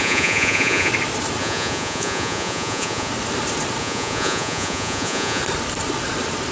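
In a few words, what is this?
hand handling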